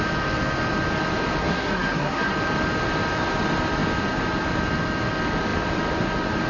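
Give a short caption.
Electric motor and propeller of an FPV model aircraft running at a steady throttle, heard from its onboard camera: several fixed tones that hold the same pitch throughout, over a loud, even rush of air.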